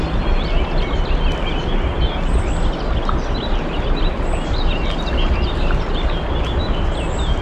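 Several birds chirping and singing over the steady rush of flowing river water.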